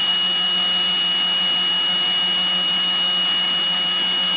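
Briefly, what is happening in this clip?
Cordless drill drilling a mounting hole through a bass boat windshield.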